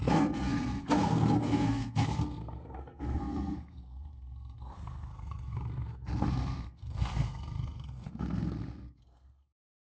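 A big cat roaring, a run of loud rasping roars with short breaks between them, stopping a little before the end.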